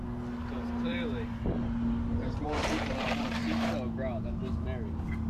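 A motor running steadily with a low hum, under people talking. About halfway through there is a rush of noise lasting about a second.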